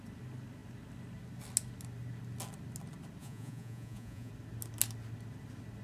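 Metal hand tools clicking lightly against each other and the parchment as a paper flower's petals are shaped: two sharp clicks about three seconds apart with a few fainter ticks, over a faint steady low hum.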